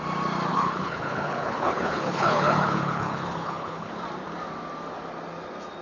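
A motor vehicle's engine running past on the street, swelling to its loudest about two seconds in and then slowly fading.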